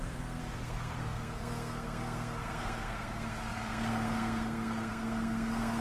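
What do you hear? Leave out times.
Spec E46 BMW race car's straight-six engine heard from inside the cabin at racing speed, pulling hard at high revs.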